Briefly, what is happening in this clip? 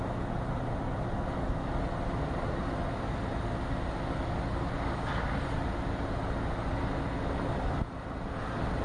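Ferry engines running with a steady low rumble and drone while the boat lies at the dock, with water and harbour noise underneath.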